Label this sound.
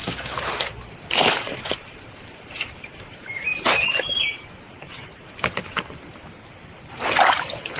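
insects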